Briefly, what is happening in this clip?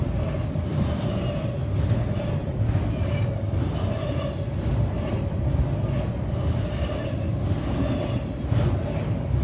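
Double-stack intermodal container cars rolling past at close range: a steady rumble of steel wheels on rail with repeated clicks as the wheels cross rail joints, and a steady high ringing tone over it.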